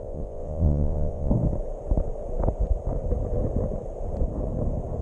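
Muffled underwater noise picked up by a camera submerged in a stream: a steady low rush of moving water with scattered small knocks and taps.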